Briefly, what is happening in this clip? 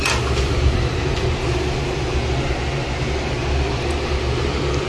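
Steady low hum of room ventilation machinery.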